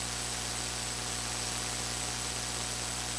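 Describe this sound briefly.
Steady hiss with a low electrical hum running under it, unchanging throughout: background noise of the recording setup, with no other sound.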